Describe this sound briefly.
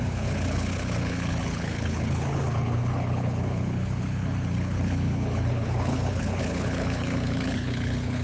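Engine of a small amphibious 4x4 utility vehicle running steadily as it is driven over a snowy road.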